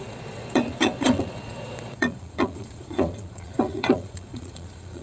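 Steel socket wrench clinking against a wheel nut and hub as it is fitted onto the nut, about eight sharp metallic knocks at irregular intervals, the first three close together about a second in.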